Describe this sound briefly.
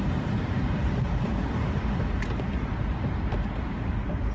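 Steady road noise of a car driving at speed, engine and tyre rumble heard from inside the car.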